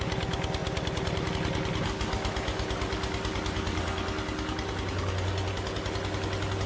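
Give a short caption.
Single-cylinder stationary diesel engine chugging steadily at a fast, even beat.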